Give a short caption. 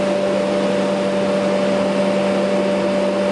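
The vacuum and pneumatic equipment of an auto-feeding CNC router running with a steady drone and constant hum while the suction-cup loader moves a sheet onto the table. A few short hisses of air are heard from time to time, typical of the suction cups gripping and releasing.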